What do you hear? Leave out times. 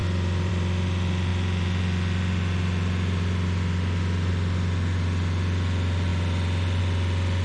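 Rayco RG50 stump grinder's engine running steadily at close range.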